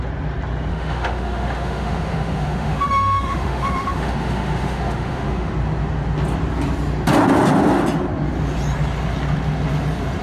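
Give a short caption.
Forklift engine running steadily as the forklift works alongside a flatbed trailer to unload sheet-metal pieces.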